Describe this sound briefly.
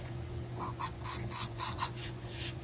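Wooden pencil drawing on paper: runs of quick short strokes, several to a run, with pauses between the runs. A faint steady low hum sits underneath.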